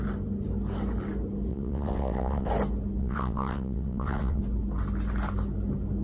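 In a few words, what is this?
hair rustling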